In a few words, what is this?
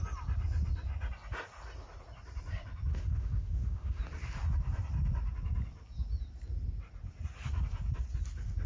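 dog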